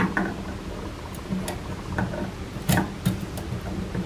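Long metal tweezers clicking and scraping against the inside of a single-lever mixer faucet's empty cartridge housing. A few irregular sharp clicks, the loudest about three seconds in.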